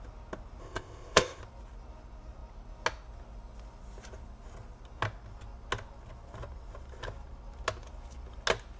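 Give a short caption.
Plastic palmrest cover of an Acer Aspire 5253 laptop being pried off the bottom case with a plastic card, its clips snapping loose one at a time: irregular sharp clicks.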